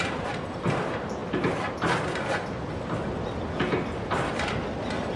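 Windmill mechanism recorded up close, its metal parts clanking and creaking in an uneven rhythm of a few knocks a second over a steady rushing noise.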